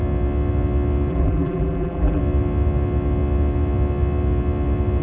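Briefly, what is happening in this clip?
Airbus A319's wing-mounted turbofan engine running at climb power, heard inside the cabin: a steady drone with a deep rumble and a set of steady humming tones that hold unchanged throughout.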